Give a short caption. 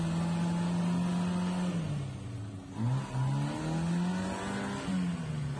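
Suzuki Jimny 4x4's engine revving hard under load in deep mud.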